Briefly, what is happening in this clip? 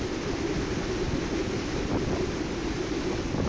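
Loud storm wind gusting across the microphone on a ship's open deck, over the rush of rough sea.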